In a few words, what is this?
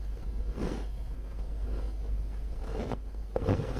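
chewing ice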